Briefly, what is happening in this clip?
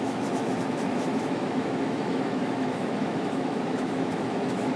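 Steady mechanical room hum, with faint light scratches of a paintbrush working on the panel now and then.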